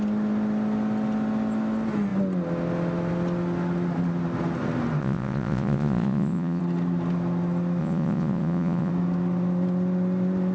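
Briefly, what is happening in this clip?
Car engine heard from inside the cabin while lapping a circuit.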